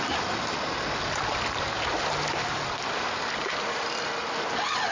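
Steady wash of sea water and wind around a small fishing boat on open water, with a few faint clicks.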